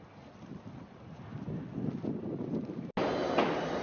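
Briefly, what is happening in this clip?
Class 57 diesel locomotive, an EMD two-stroke V12, passing slowly at close range.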